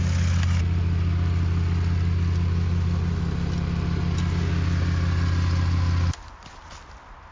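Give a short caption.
A small petrol engine running at a steady speed, with a shovel scraping at the dirt now and then.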